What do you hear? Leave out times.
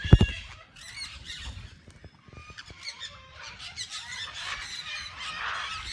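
A flock of sun conures screeching and chattering continuously at close range.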